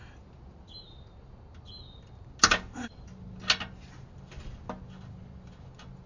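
A wrench knocking on the oxygen sensor and exhaust pipe of a pickup truck: three sharp metal clanks about a second apart, each ringing briefly. A small bird chirps twice before the clanks.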